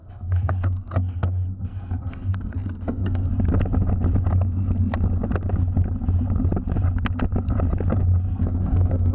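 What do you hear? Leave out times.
Mountain bike rolling down a dirt singletrack, heard through an action camera's microphone: a steady low wind rumble with many small knocks and rattles from the bumps.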